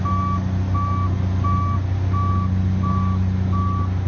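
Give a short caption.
Tigercat LX822C tracked feller buncher's diesel engine running steadily as the machine moves.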